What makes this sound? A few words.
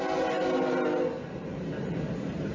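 train horn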